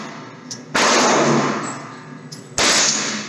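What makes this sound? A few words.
gunshot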